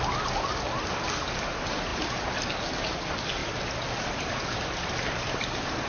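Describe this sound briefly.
Steady rain hiss.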